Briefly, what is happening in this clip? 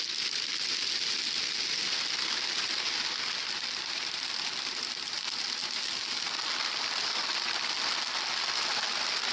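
Wings of a huge flock of racing pigeons flapping at once as they take off at a mass release: a dense, steady rush of wingbeats that sets in at once.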